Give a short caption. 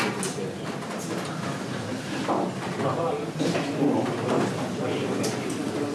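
Sharp clicks of billiard balls striking each other.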